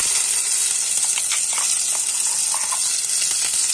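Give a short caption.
Onion-coconut paste (vatan) dropped into hot oil in a steel pot, sizzling loudly at once and frying with a steady sizzle while a steel spoon stirs it. Small clicks of the spoon against the pot come now and then.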